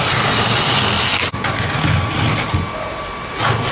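Snap-off utility knife blade drawn along a steel ruler, cutting through cardboard with a scratchy rasp, with two sharp clicks, one about one and a half seconds in and one near the end.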